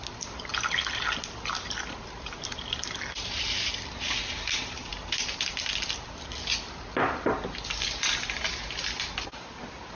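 Milk poured over ice cubes in a tall glass, with liquid sounds and small clinks of ice. About seven seconds in come two sharp knocks close together, the glass set down on the countertop.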